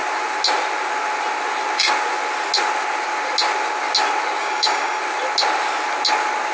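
About ten short clicks, one every second or less, as a passcode is tapped into the Nabi tablet's touchscreen keypad, over a steady faint hum.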